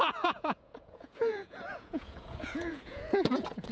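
A young man's wordless groans and cries of frustration after a fall on a scooter, drawn-out rising and falling vocal sounds, with a few sharp knocks near the start.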